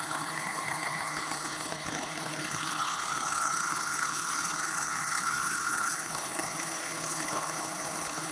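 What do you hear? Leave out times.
The two-stroke 4.6 big block nitro glow engine of an HPI Savage X RC monster truck idling steadily.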